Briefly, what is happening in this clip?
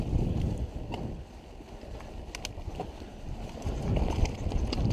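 A mountain bike rolling fast along dirt singletrack, with wind buffeting the camera microphone and a heavy tyre rumble. Scattered sharp clicks and rattles come from the bike and trail stones.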